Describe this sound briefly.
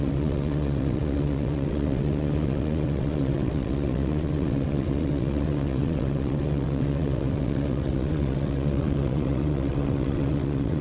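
Helicopter in flight, heard from inside the cabin: loud, steady engine and rotor noise with a strong low hum.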